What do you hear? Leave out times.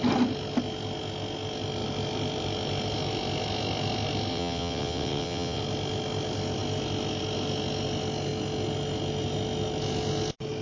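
Carrier window air conditioner running, compressor and fan motor giving a steady hum with a steady tone on top. Its refrigerant has just been topped up to 80 on the suction gauge, and it is cooling well.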